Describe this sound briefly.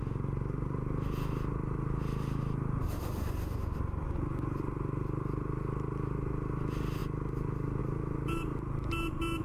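TVS Ronin 225 motorcycle's single-cylinder engine running steadily on the move.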